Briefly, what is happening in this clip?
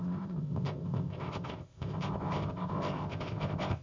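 Axis motors of a small homemade CNC mill driving the table during a test run, running with a steady drone and a few clicks.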